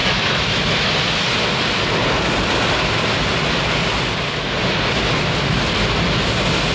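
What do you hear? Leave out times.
Ocean surf washing on the shore.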